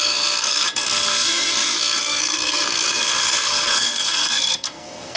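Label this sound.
angle grinder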